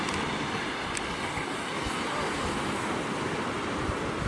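Surf breaking and washing up on a sandy beach, with wind buffeting the microphone in low gusts.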